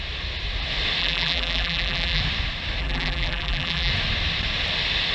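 Steady rushing rumble of the concrete cooling towers collapsing and their debris coming down. A hiss swells about half a second in and eases near the end.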